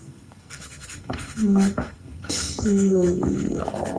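Wooden pencil writing on paper, faint scratching strokes, with a girl's voice murmuring twice in the middle.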